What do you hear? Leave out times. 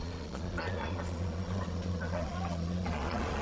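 Borewell drilling rig's engine running steadily.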